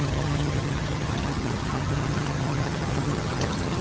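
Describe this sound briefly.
Steady rain and city road traffic: tyres on the wet road and a low engine hum from slow-moving trucks and cars, with scattered small drips.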